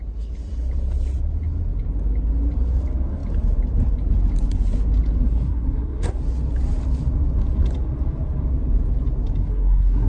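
Car cabin noise while driving: a steady low rumble of the road and of air buffeting through a partly open side window, getting louder about half a second in.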